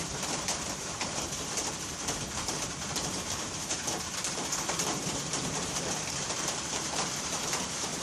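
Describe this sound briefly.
Steady rain falling on a street, with low rolls of thunder.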